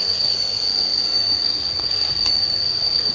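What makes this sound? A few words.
insect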